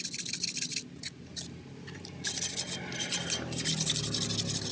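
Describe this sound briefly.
Fine sandpaper rubbed by hand over the gasket face of a motor-scooter cylinder block, a dry scratchy rasp in long stretches of strokes with short pauses between them.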